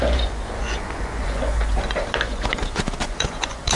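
Light, irregular clicks of thin wooden pieces threaded on a wire knocking against each other as the stack is worked loose from a vise. The clicks come mostly in the second half, over a low steady hum.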